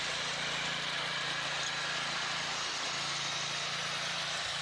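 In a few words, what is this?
rotary tiller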